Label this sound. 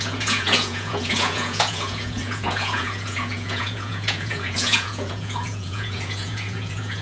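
bathtub water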